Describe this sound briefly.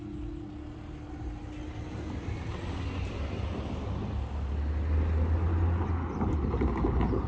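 Road traffic on the level crossing.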